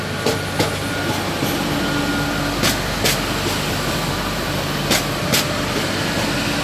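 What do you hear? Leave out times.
An AGC regional train passing close by, with a steady low drone from its running gear and traction. Its wheels click over rail joints.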